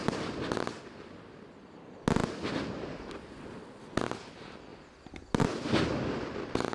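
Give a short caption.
Maxsem MC125 fireworks cake (88 shots, 20, 25 and 30 mm calibre) firing.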